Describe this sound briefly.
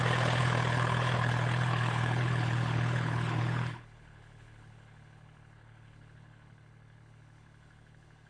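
Kubota L1-18 tractor's diesel engine running steadily.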